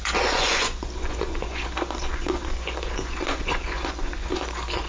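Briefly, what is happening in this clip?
Close-up chewing and crunching of bone-in spicy chicken feet.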